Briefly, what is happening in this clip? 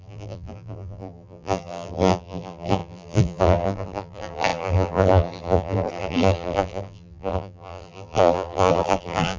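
Cardboard and plastic toy packaging being handled and opened.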